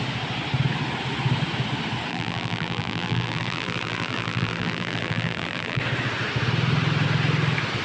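Turbulent river water rushing below a sluice-gate weir: a steady rush of white water, with a low rumble that swells and fades, strongest for about a second around six seconds in.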